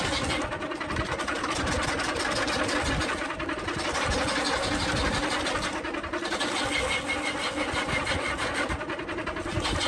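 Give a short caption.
Belt-driven wood lathe running while a hand-held gouge cuts into a spinning coconut palm log: a steady motor hum under a harsh scraping of the tool on the wood. The cutting noise keeps breaking off briefly and coming back as the tool is worked along the log.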